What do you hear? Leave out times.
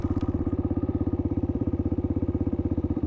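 An off-road vehicle's engine running at a steady, unchanging pitch.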